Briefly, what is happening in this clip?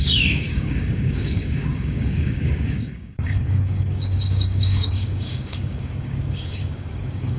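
Red-vented bulbul nestlings begging for food.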